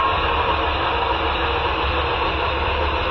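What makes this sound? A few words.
model train horn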